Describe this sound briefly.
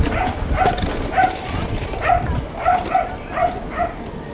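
A dog barking in a series of about ten short barks over a steady low rumble.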